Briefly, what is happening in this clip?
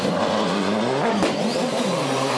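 Rally car engine revving hard and dropping back again and again as the car is driven sideways past, the revs rising and falling several times.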